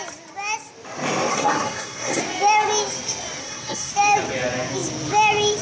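A young child's voice and women's voices, with laughter, unclear sounds rather than words.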